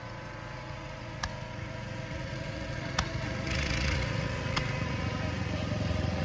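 Model airplane engines droning steadily overhead, growing louder about halfway through, with a few sharp firework pops spaced roughly a second and a half apart.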